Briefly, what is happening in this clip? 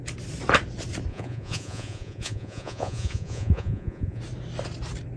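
Pages of a thick paperback coloring book being turned by hand: soft paper rustles with several sharper flicks as pages flip over.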